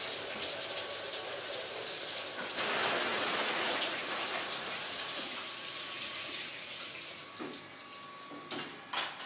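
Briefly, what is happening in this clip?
Water spraying hard from an automatic body-washing machine's shower column in a tiled shower room, a steady loud hiss and splash while its rotating brush moves down the column.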